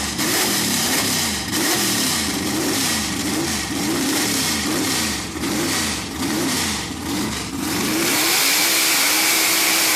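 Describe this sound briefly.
First-generation Chevrolet Camaro drag car's engine revving hard, its revs swinging up and down.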